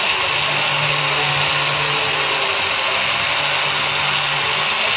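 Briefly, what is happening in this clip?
Beveltools Bevel Mate EBA-12 electric bevelling machine running steadily under load, cutting a 30-degree bevel into the edge of ST355 steel plate.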